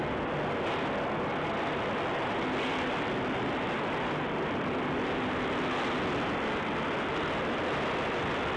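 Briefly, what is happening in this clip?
Steel section rolling mill at work: a loud, steady din of running roll stands and roller tables.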